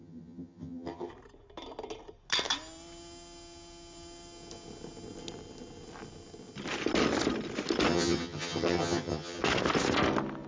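Loose car parts triggering one another in a chain reaction. First come small clicks and rattles. About two and a half seconds in, a single sharp strike rings on in a clear, slowly fading tone for several seconds. Then a run of loud, rapid clattering knocks on a wooden floor stops shortly before the end.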